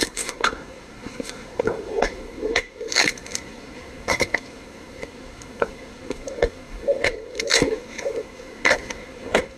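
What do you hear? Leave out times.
Restored camping hatchet chopping and splitting kindling on a wooden chopping stump.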